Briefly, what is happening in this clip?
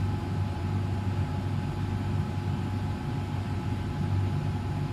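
Dumpling-making machine running with a steady mechanical hum that holds several constant tones.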